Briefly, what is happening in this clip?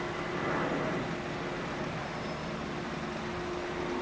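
Jet airliner engines running at an airport: a steady whine over a low rumble, swelling a little now and then.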